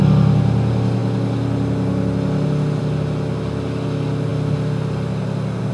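A grand piano's low notes ringing on after the playing stops, slowly fading away.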